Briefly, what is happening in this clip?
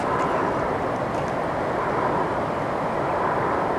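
Steady outdoor background noise.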